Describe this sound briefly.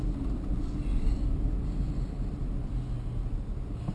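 Car engine running, heard from inside the cabin as the car drives, a steady low hum and rumble.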